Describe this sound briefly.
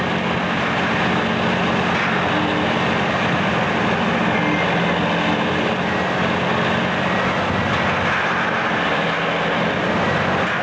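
Menck cable-operated crawler excavator running: its engine runs with a low rhythmic pulsing as the machine travels on its tracks.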